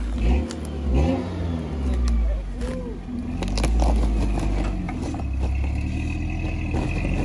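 Off-road 4x4 SUV engine revving up and down in repeated bursts as it crawls over rocks and a log at low speed, with scattered knocks and cracks about two and a half to three and a half seconds in.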